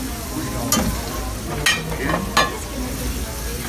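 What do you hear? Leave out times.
Meat sizzling in a sauce in a sauté pan over a portable gas burner while it is stirred and turned with metal utensils.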